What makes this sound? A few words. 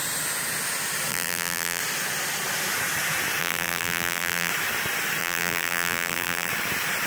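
steam safety valve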